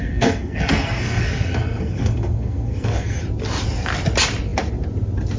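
A few light clicks and knocks from hands and a hand tool working flexible heater ducting inside a metal compartment, over a steady low hum.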